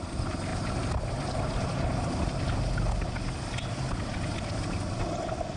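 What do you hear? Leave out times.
Wind buffeting the microphone over the hiss of bicycle tyres rolling through water on a rain-soaked road, heard while riding in heavy rain.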